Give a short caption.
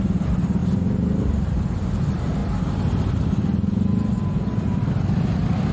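Jammed traffic of motor scooters and cars crawling along: many small engines running together in a steady, low engine noise.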